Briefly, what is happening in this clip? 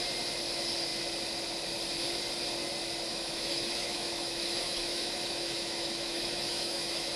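Shop vacuum running steadily with a constant hum, its hose sucking up sawdust from a freshly routed slot in a wooden panel.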